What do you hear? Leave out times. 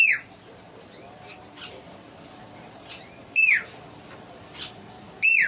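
Young Buffon's macaws (great green macaws) squawking.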